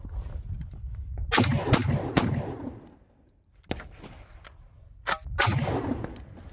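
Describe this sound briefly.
Citadel Boss Hog semi-automatic 12-gauge shotgun firing high-brass shells: four loud shots in two quick pairs, each with a ringing echo, plus a few lighter clicks between them.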